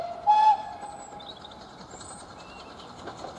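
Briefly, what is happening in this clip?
Steam train whistle.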